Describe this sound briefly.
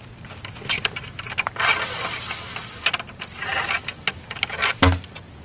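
A cleaning rod with a patch sliding and scraping in the bore of an 1853 Enfield rifle-musket, with light clicks of the rod at the muzzle.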